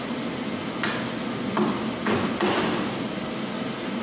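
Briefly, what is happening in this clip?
Repeated sharp knocks as a plastic front lip spoiler on a BMW E30 is struck and pushed by gloved hands into its clips along the underside of the front bumper. The knocks come irregularly, often two or three in quick succession, over a steady background hum.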